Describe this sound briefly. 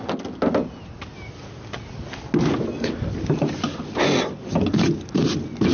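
Camera handling noise: irregular rustling, scuffing and knocks as the camera is carried and the person climbs onto a riding tractor.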